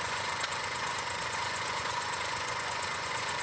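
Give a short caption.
Small vintage stationary engines running steadily, one after another.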